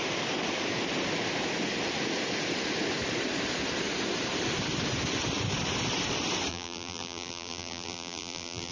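Steady rushing outdoor noise with no distinct events, growing slightly louder near the end.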